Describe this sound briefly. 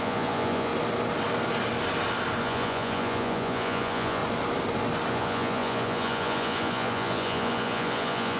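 YDN-85 plastic film recycling machine running steadily while waste plastic film is fed into it along its conveyor.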